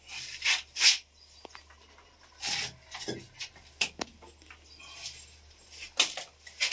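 Bricks and debris shifted by hand on a concrete floor: irregular scraping and rubbing, in about eight short bursts.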